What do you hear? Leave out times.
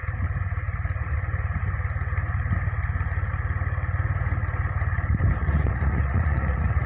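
Farm tractor's diesel engine running steadily under load as it pulls an implement across a ploughed field, slowly growing louder as it approaches.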